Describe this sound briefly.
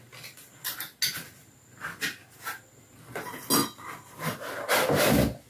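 Cardboard box opened by hand: short rustles and scrapes of the flaps.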